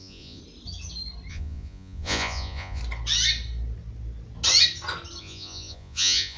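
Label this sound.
canary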